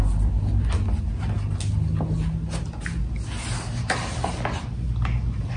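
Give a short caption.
Pages of a hardcover book being turned and leafed through: faint, scattered paper rustles and soft taps.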